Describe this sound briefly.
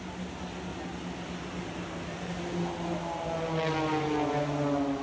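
Piston engines of a formation of single-engine propeller aerobatic planes droning overhead.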